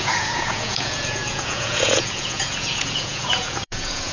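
Domestic chickens clucking in the background with a few short, scattered calls, and a single sharp click about a second in. The sound drops out for an instant near the end.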